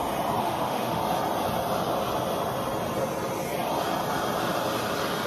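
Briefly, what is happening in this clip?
Handheld butane torch burning with a steady hiss, passed over wet acrylic paint to pop air bubbles in the pour.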